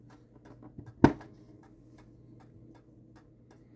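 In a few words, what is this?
mantel clock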